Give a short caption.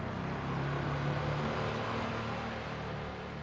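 A car passing by.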